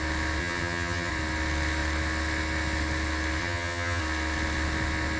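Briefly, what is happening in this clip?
Small RC helicopter in flight: its motor and rotor give a steady, many-toned whine, heard close up from a camera carried on the helicopter itself.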